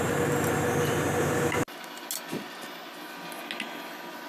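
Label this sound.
room noise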